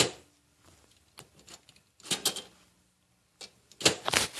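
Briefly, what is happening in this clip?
Printer running.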